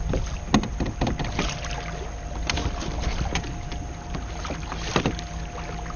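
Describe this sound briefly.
Water sloshing and splashing along a kayak's hull as it cruises under electric motor power, with a faint steady whine.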